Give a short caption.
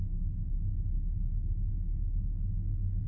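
Low, steady rumble of a car driving along, heard from inside the cabin: engine and tyre noise.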